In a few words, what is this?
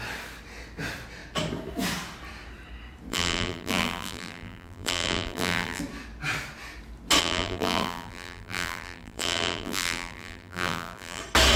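barbell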